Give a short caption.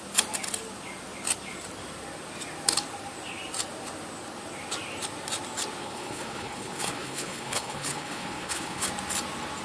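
Kitchen knife shaving the skin off a raw potato.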